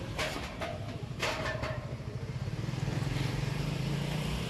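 Street traffic: a motor vehicle engine runs with a low steady rumble that grows louder about three seconds in. Two short, sharp sounds with a brief ring come about a second apart near the start.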